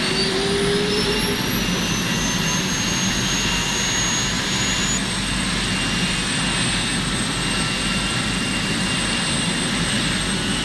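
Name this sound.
jet engine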